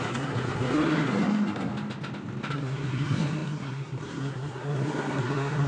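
An engine running with its pitch drifting up and down, with a few sharp clicks about two to two and a half seconds in.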